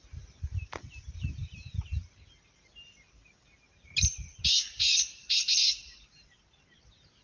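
Black francolin calling: a loud, rasping run of about five notes starting about three and a half seconds in.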